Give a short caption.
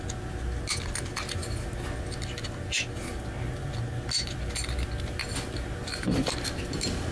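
Small, irregular metallic clicks and scrapes of a flathead screwdriver working a thin steel double spiral lock ring around the wrist-pin groove of an aluminum piston, seating it a bit at a time.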